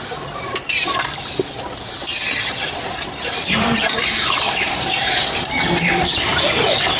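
Watery mutton curry gravy bubbling and simmering in the pot, with a spatula stirring it; faint, with a few clicks early on and the bubbling growing busier from about two and a half seconds in.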